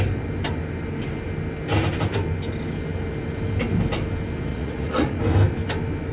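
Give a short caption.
Steady low drone of tower crane machinery heard inside the operator's cab while the crane moves a concrete bucket.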